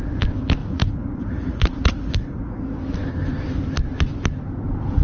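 Fists slapping into open palms in the rhythm of rock-paper-scissors rounds: sets of three sharp slaps about a quarter second apart, three full sets and the start of a fourth, each set about a second and a half after the last.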